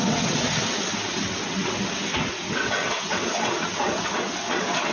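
Onion masala sizzling hard in hot oil and fried garlic in a pan over a gas flame. The hiss jumps up suddenly just after the start, as the masala hits the oil, and then keeps up a steady loud sizzle.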